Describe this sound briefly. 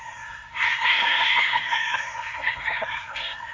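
Several gamefowl roosters crowing one after another and overlapping, with clucking in between.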